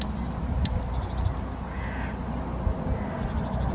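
A bird's harsh cawing call about halfway through and again at the end, over a steady low rumble, with faint high chirps from small birds.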